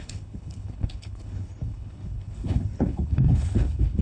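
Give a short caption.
Calico kitten and a white adult cat scampering and pouncing on a carpeted floor after a feather wand toy: soft, irregular paw thumps and patter.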